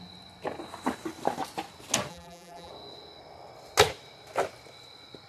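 Scattered footsteps, clicks and knocks on grass strewn with cans and bottles, with one sharp knock a little before four seconds in, over a steady high chirr of crickets.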